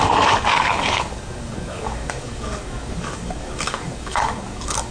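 Chewing a mouthful of crunchy cheese snacks (Flamin' Hot Crunchy Cheetos): a burst of loud crunches in the first second, then a few fainter crunches later on.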